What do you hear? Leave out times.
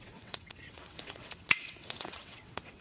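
Dry leaf litter and twigs crunching and crackling underfoot as a person moves about, with irregular sharp clicks and snaps and one louder snap late on.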